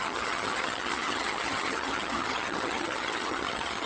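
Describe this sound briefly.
Water spilling from a raised spa into a swimming pool.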